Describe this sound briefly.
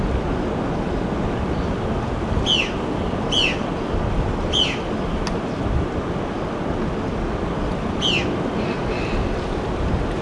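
River water rushing steadily over rocks.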